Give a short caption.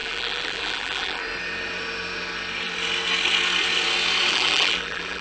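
Wood lathe running with a turning tool cutting the spinning wood blank: a steady motor hum under a hissing scrape of the cut.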